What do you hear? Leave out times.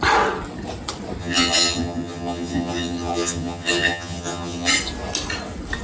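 Metal spoons clinking and scraping on glass plates as chatpat is scooped up, with crunchy chewing in between.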